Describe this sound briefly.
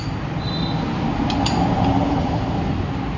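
A metal spanner clicking and clinking on the fittings of a Mahindra 585 DI tractor's diesel fuel filter.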